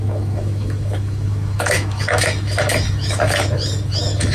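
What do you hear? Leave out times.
Plastic balls clicking and rattling in a cat ball-track tower as a kitten bats at them.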